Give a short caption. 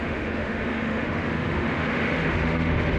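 Honda C70's small single-cylinder four-stroke engine running steadily on the move, with a steady rush of wind noise on the microphone.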